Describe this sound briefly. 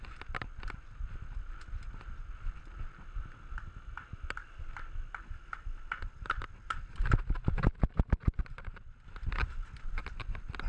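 Specialized Stumpjumper mountain bike ridden over concrete and asphalt, making steady tyre and drivetrain noise.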